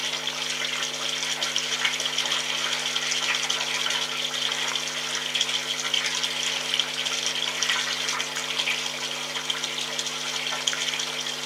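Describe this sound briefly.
A steady hiss, like running water, over a low steady hum.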